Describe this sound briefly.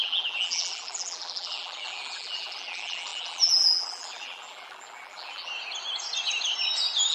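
A warbler singing.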